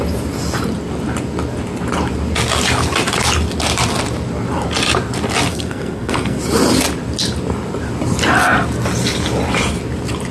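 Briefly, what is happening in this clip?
A person biting and chewing a breaded, fried chicken coxinha, with soft crunches of the crust.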